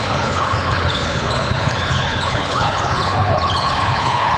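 Basketball game in a gym: the ball dribbled on the court, short high squeaks of sneakers, and a steady murmur of crowd voices.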